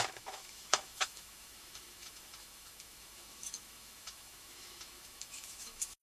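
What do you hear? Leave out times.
Light metallic clicks and taps as aluminium accordion reed plates are picked up, set down and probed with a thin steel tool to check reed tip height.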